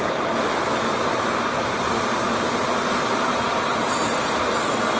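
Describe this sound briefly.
Steady machinery running noise in a factory hall that builds metal-sheet roll forming machines, with a few brief sharper sounds on top.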